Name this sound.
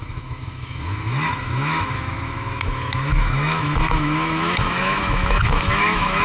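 snowmobile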